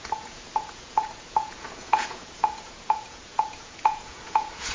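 Valves of a Honda CL125 cylinder head sliding in their guides and tapping shut on their seats: a faint, even series of light metallic ticks, about two a second, each with a short ring. The valves, freshly lapped and lubed, are sliding freely in the guides.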